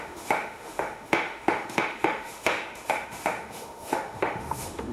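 Kitchen knife slicing an onion thinly into half-rings on a wooden cutting board: a steady run of sharp knocks, about three a second, as the blade strikes the board.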